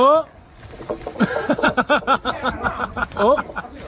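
A person's shout of surprise that slides up and down in pitch, followed by quick, repeated voiced bursts like laughter.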